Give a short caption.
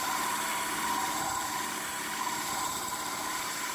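A lathe-mounted sanding disc spinning, with a segmented wood-and-silver pencil blank pressed against its abrasive face: a steady whirring rasp of wood being sanded flat.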